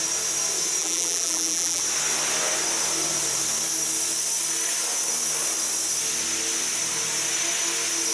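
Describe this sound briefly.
Align T-Rex 450 SE V2 electric RC helicopter in flight: a steady high whine from its electric motor and gears over the rotor noise, the rotor noise swelling and fading several times.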